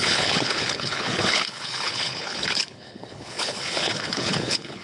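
Rustling and light knocks of a weed-filled lobster pot being handled aboard a small dinghy, over water sloshing against the hull. The rustling dips away briefly about three seconds in.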